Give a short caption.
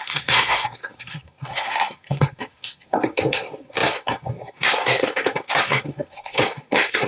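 A hockey card hobby box being opened and its foil card packs torn open.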